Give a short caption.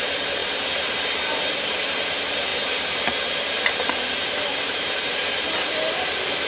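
Electric stand mixer running steadily, beating margarine, sugar and eggs for a butter cake until light and fluffy, with a few faint knocks.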